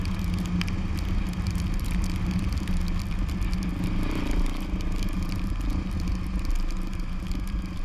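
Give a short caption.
Motorcycle engine running steadily while riding a rough dirt road, with tyres crunching over gravel and many small rattles and clicks.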